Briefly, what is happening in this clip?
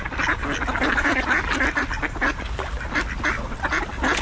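Ducks quacking continuously, short rapid calls following one another without a pause.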